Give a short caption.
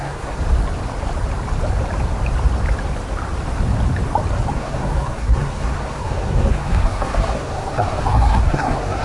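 River water flowing steadily.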